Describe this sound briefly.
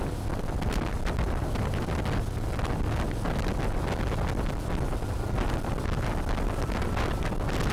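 Loud wind buffeting the microphone of a phone held in a moving vehicle, over the steady rumble of the vehicle's tyres and engine at speed.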